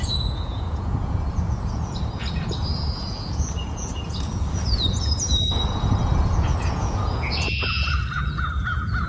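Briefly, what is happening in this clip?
Wild birds chirping and calling over a steady low rush.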